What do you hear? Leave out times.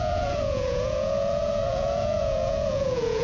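FPV freestyle quadcopter's Xing brushless motors and Gemfan props whining as it flies, the pitch wavering up and down with throttle over a steady rush of air.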